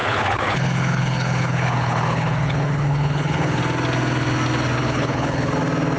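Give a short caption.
Armoured tracked vehicles with their engines running, mixed with gunfire and blasts.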